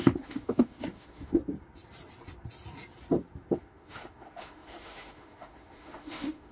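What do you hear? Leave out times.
Cardboard carton being unpacked by hand: the tape is slit, the flaps are opened and the packing is rustled and scraped, with scattered knocks and clicks.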